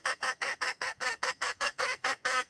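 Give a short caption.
Red junglefowl hen calling.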